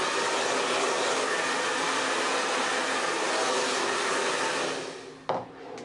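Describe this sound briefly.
Chaoba 2000-watt hair dryer running with a steady, loud rush of air.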